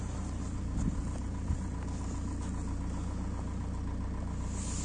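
Ford Mondeo mk4's 1.8 TDCi four-cylinder turbodiesel idling steadily, still warming up after a winter cold start.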